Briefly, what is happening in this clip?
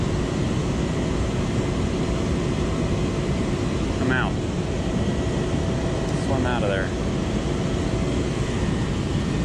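Steady rushing of water pouring over a low-head dam spillway.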